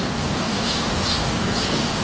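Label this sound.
sparrow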